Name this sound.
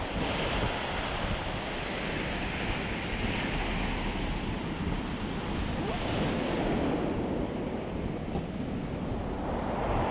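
ocean waves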